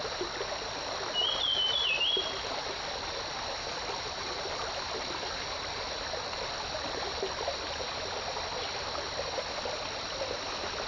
Early morning, Bird calls, Brook
Zoom H2n MS+XY
Nantou County, Taiwan, 11 June 2015, 05:48